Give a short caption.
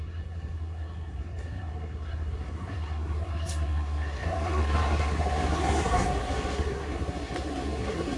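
A BNSF diesel locomotive pulling a short track geometry train passes at speed, its engine and wheels on the rails making a steady deep rumble.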